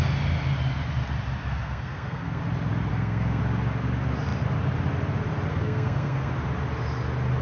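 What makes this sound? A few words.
vehicle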